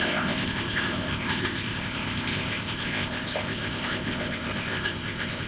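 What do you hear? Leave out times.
A steady low hum with an even hiss over it, unchanging throughout; no distinct barks or yelps stand out.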